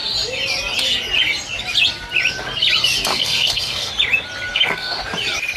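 Caged songbirds chirping and twittering, many short quick calls overlapping one another.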